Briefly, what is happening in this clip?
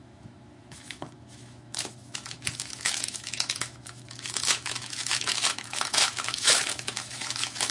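A trading-card pack wrapper being torn open and scrunched up: a few faint handling clicks.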